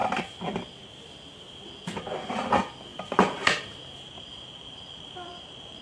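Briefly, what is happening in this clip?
Handling noise from setting up a camera and picking up a toy car's cardboard box: scattered knocks, taps and rustles.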